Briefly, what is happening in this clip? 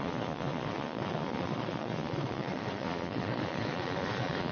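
Helicopter in flight, heard from inside the cabin: a steady, dense rushing noise of engine, rotor and air.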